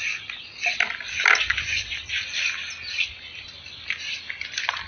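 Light food-preparation sounds: soft scrapes and small clinks of utensils and dishes, with a sharper clink about one and a half seconds in.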